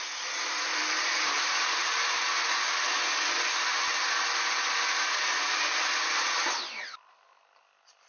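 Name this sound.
table saw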